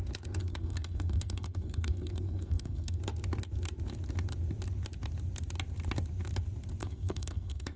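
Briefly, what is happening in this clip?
Wood fire burning in a fireplace: a steady low rumble with frequent, irregular crackles and pops.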